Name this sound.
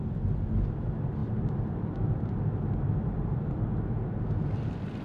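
vehicle interior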